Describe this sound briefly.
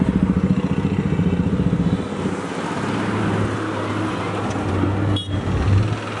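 Dense street traffic.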